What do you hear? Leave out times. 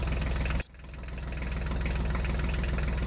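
Tractor engine idling steadily.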